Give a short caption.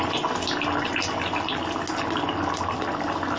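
A pot of egg curry simmering uncovered, the gravy bubbling with a steady run of small pops and plops.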